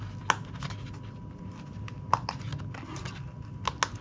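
Hands handling a cardboard display box: low rubbing and rustling of card, with three sharp clicks, about half a second in, a little past the middle, and near the end.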